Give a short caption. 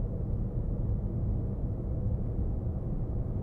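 Car driving at motorway speed, heard from inside the cabin through a dashcam's microphone: a steady low rumble of road and engine noise that grows a little louder as the car speeds up.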